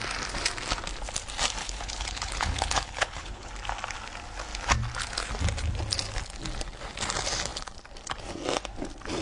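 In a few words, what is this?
ice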